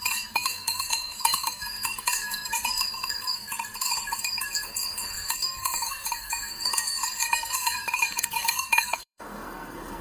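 Bells on a herd of grazing goats, clanking and ringing irregularly with many overlapping strikes. The bells cut off abruptly near the end and give way to a steady hiss.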